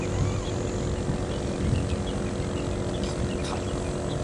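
Outdoor waterside ambience: a steady low rumble with a constant low hum, and faint high chirps scattered through it.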